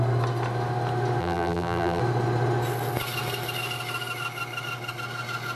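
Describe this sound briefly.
A few knocks as wood is handled.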